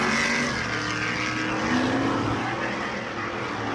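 Several Stadium Super Truck V8 racing engines running at speed, their pitch rising and falling as they rev and shift.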